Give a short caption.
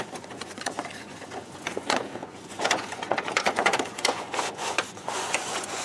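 Hard plastic toy pieces clicking and clattering as they are handled, in quick irregular runs.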